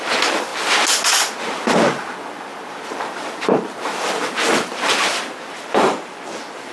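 A person moving about close by, with rustling and four sharp knocks spaced about two seconds apart.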